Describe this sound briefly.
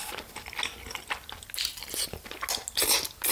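Close-miked eating: a person biting and chewing food, with scattered sharp clicks of metal chopsticks and a spoon against a bowl.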